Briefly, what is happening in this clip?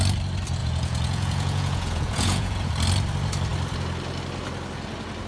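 Massey-Harris Pony tractor's small four-cylinder Continental petrol engine running steadily at idle after its first start in months.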